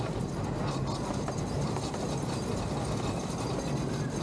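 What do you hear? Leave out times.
Ride-on miniature train running along its track: a steady, continuous rumble of wheels on rail.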